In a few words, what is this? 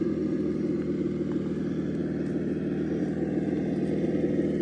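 engine sound simulator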